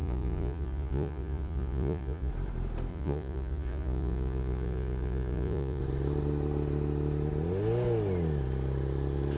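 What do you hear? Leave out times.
Honda CB1000R's inline-four engine running at low speed while ridden.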